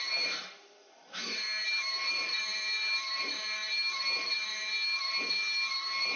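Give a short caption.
Newly fitted electric windscreen washer pump and wiper motor of a 1973 VW Bay Window camper running.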